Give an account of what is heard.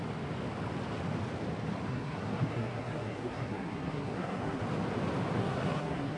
Soundscapes > Nature
Ambiance Ocean Ponta do Arnel Loop Stereo 01
Ocean - Close/Medium Recording - Loop Recorded at Ponta do Arnel, Sao Miguel. Gear: Sony PCM D100.
ambience, azores, coast, coastal, environmental, fieldrecording, foam, lighthouse, loop, marine, natural, nature, ocean, pontadoarnel, portugal, relaxation, saomiguel, sea, seaside, shoreline, soundscape, stereo, surf, water, waves, wind